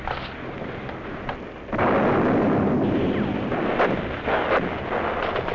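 Battle sounds: a continuous rumble of gunfire and explosions that grows louder about two seconds in, with many sharp gunshots cracking through it in the second half.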